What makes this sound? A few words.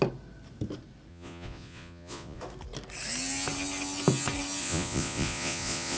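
fabric shaver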